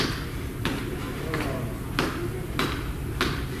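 Soft, regular taps of feet landing on the floor during switch kicks, about three every two seconds.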